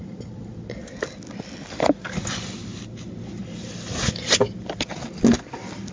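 Handling noise: irregular scrapes, rubs and taps of fingers and the phone body against the microphone, with one sharp knock about five and a half seconds in.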